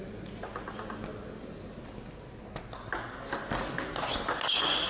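Table tennis rally: the ball clicks sharply off the bats and the table, a quick run of hits that starts about three seconds in and grows louder.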